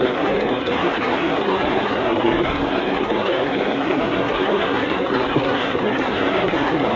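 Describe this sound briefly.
Motorcycle engine running steadily at road speed, heard from onboard, mixed with wind buffeting the microphone.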